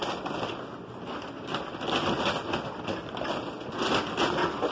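Paper bag being handled, rustling and crinkling in a dense run of small crackles.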